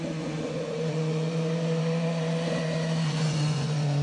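BMW S1000R's inline-four engine running at steady revs as the motorcycle rides through a bend past the camera, one even note that sinks a little in the first second and then holds level.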